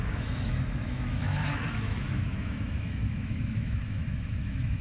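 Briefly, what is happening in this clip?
Kawasaki KFX 700 V-Force quad's V-twin engine running under throttle as it rides across sand, its deep rumble filling the inside of a concrete cooling tower.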